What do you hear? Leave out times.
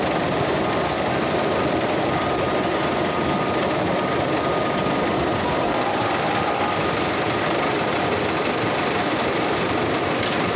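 Grape-receiving machinery running steadily: an inclined slatted conveyor and a destemmer.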